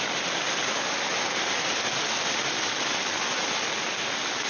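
Heavy rain pouring onto muddy floodwater while the flood runs in a steady rush past stumps and through a breached wall.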